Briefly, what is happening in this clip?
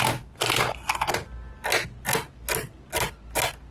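Small neodymium magnetic balls snapping together.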